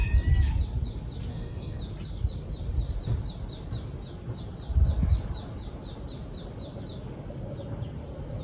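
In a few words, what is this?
rooster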